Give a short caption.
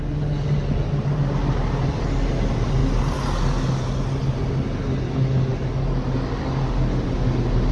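Diesel train running through the station.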